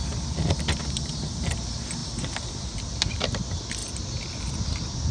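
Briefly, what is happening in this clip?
Light clicks and rustling of handling over a steady low rumble.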